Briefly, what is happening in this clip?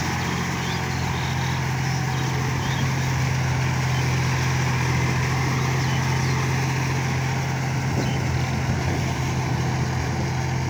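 John Deere 5045D tractor's three-cylinder diesel engine running steadily under load as it drives a rotavator through a flooded, muddy paddy field.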